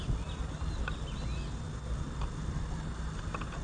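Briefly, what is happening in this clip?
A few light clicks and taps of fishing tackle being handled, over a steady low rumble.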